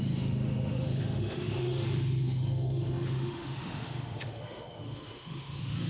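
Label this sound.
vehicle engine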